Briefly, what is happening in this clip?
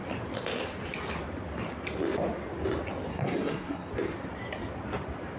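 Close-up eating sounds: chewing with short crisp crunches from bites of raw cucumber, and small clicks of hands at the plates.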